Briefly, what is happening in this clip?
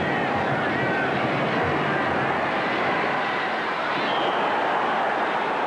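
Stadium crowd noise during a football play: a steady din of many voices.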